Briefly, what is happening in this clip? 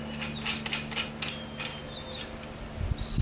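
Cheap screw-type valve spring compressor being loosened and taken off an Acura Integra cylinder head to free a valve spring.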